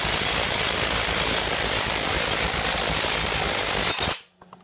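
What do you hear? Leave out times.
Impact wrench hammering continuously on the forcing screw of a ball joint press, pushing the fan clutch bearing out of a Jeep 4.0 A/C compressor bracket.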